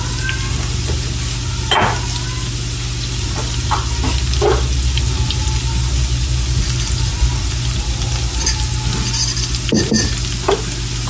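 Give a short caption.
Chopped onion and garlic sizzling steadily in a cast-iron skillet as they sauté, with scattered kitchen knocks and clatter.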